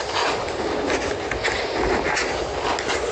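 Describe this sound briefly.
Tonearm being worked out of a cut foam packing insert: quiet scratchy rubbing and scraping of foam and cardboard, with scattered small handling clicks.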